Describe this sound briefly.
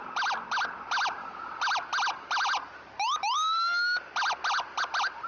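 Emergency siren of an ambulance escort.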